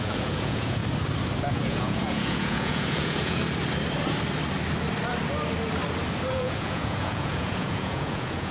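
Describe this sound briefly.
Steady street traffic noise from passing cars and motorbikes, with indistinct voices of people nearby.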